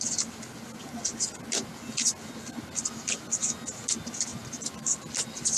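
Baseball trading cards being flipped through and slid against one another in the hand: faint, soft swishes of card stock with a few sharper clicks, over a faint steady low hum.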